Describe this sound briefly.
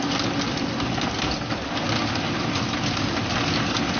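A pair of HO scale model diesel locomotives, Proto SD9s, running slowly along the track, with a faint steady motor hum and light irregular clicks from the wheels on the rails and turnouts.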